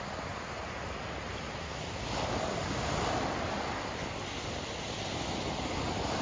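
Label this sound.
ocean waves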